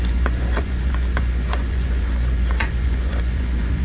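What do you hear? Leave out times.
Steady low electrical hum under a few small clicks and taps from soldering work on the robot vacuum's plastic housing. The clicks are sparse.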